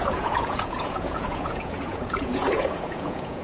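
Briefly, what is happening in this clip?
Calm Mediterranean sea water lapping and gurgling among shoreline rocks, with small irregular splashes.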